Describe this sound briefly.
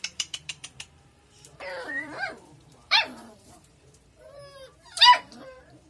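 Beagle puppies yapping: short, high-pitched barks, several in quick pairs.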